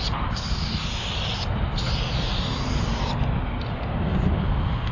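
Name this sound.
spray can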